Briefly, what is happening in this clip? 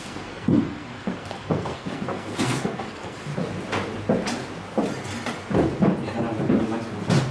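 Wooden picture frames and box frames being handled, taken down and put up against a wall: a series of knocks, taps and scrapes of wood on wall and floor.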